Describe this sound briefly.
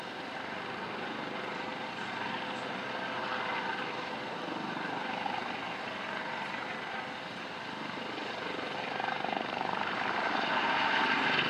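US Coast Guard MH-65 Dolphin helicopter hovering low over the sea, its rotor and twin turboshaft engines running steadily.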